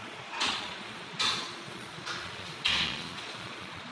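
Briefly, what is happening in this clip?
A series of about seven short, sharp sounds at irregular intervals over a steady background hiss.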